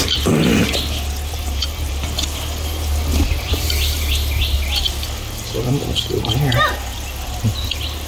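A brief loud rushing blast of breath-like noise at the start, then faint scattered clicks and scrapes of a hand knife paring an elephant's abscessed toenail over a low steady background rumble.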